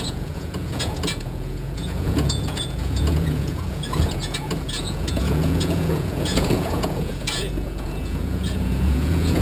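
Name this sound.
off-road truck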